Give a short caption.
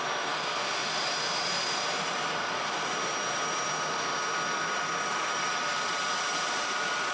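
Boeing 757's twin turbofan engines running at taxi power as the airliner taxis in.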